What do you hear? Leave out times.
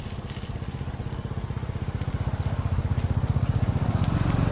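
A motor vehicle passing by.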